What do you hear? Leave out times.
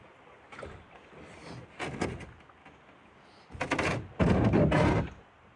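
Canoe hull scraping and knocking on snow-covered rock as the paddler tries to shove off the shore with the paddle: a few short knocks and scrapes.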